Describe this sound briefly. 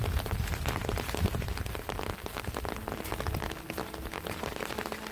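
Rain falling, with many sharp separate drop hits close by over a steady hiss.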